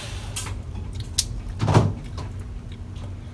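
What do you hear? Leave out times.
Workbench handling noises: scattered sharp clicks and knocks of tools and parts.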